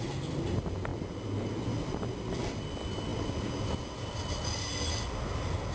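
Siemens Combino Supra low-floor tram running along its rails, heard from on board: a steady low rumble of wheels and running gear, with a thin high wheel squeal in the middle as it takes a curve.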